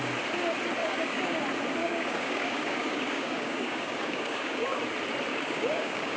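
Steady rush of a small waterfall splashing into a pond, with faint voices of people in the background.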